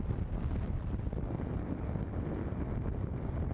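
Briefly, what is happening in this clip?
Airflow buffeting the microphone of a camera carried by a paraglider pilot in flight: a loud, steady wind rush, strongest in the low end.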